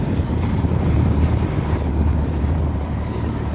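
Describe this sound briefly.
Passenger hovercraft running past over the water.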